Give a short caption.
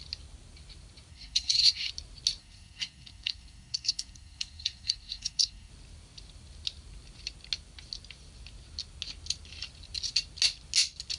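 Plastic parts of an SMP Gaoking model robot clicking, rattling and snapping as they are handled and pulled apart.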